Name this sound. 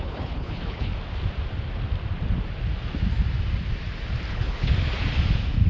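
ocean waves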